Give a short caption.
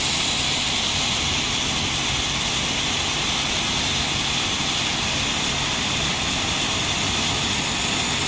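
A wheel loader's diesel engine runs steadily amid the drone of heavy machinery.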